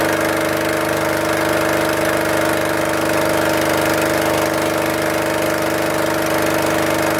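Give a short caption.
Engine of a small wooden passenger boat running at a steady cruising speed, heard from on board: a loud, even drone with a constant pitch.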